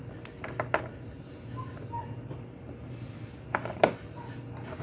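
A bolt and washer being fitted by hand into a scooter's floorboard through a rubber mat: a few sharp clicks and taps, the loudest about three and a half seconds in, over a low steady hum.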